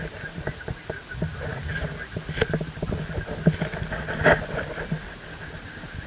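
Small irregular clicks and knocks inside a car, the louder ones near the middle, over the car's steady low hum.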